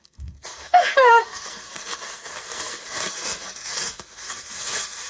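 Clear plastic wrapping crinkling and rustling as it is pulled off plush teddy bears, with a low bump just before it starts.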